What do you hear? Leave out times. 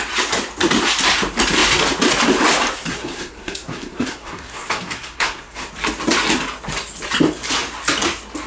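A boxer and a pit bull puppy play-fighting on a hardwood floor: irregular scuffling and many quick clicks of claws and paws on the boards, with the dogs' own play noises mixed in, in uneven louder spells.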